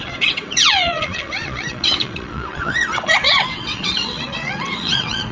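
Indian ringneck parrot calls: a loud squawk sweeping down in pitch about half a second in, then shorter wavering chirps, with short clicks in between.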